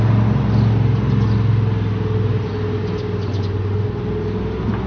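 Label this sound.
car engine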